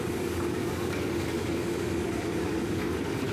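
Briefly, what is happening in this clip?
Diesel engine of a backhoe loader running steadily under load while it works its bucket, with a few faint knocks.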